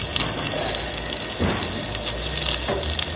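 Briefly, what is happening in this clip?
Electric arc welding on a steel excavator part.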